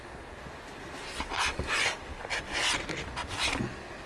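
A white plastic desk lamp with a metal gooseneck being handled: a string of short rubbing and scraping noises, starting about a second in.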